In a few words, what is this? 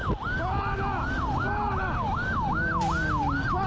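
siren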